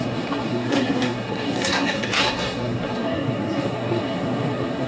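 Two sharp knocks about a second and a half apart, with a few faint clicks between them, over a steady low hum of room machinery.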